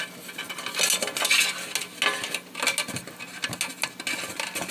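Small metallic clicks and scrapes from wire being bent and hooked onto a tube-socket lug on a metal amplifier chassis, coming irregularly about twice a second.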